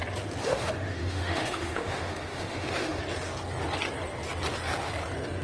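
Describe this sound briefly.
Axial Ryft RBX10 radio-controlled rock crawler crawling over river rocks: its electric motor and gear drivetrain running, with clicks and scrapes of tires and chassis on stone.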